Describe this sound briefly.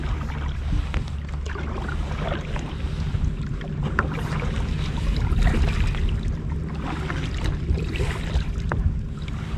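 Water splashing and lapping against the plastic hull of a moving kayak, with irregular small splashes and drips, over a steady low rumble of wind on the microphone.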